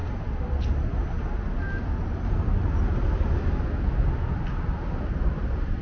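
Steady low rumble of city road traffic and buses, with a few faint clicks.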